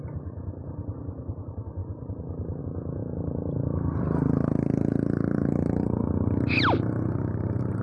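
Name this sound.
motorcycle engine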